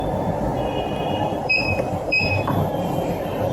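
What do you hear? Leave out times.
Key-press beeps from a Balaji BBP billing machine's keypad: about a dozen short, high beeps at irregular intervals as figures are keyed in, some in quick runs of three or four.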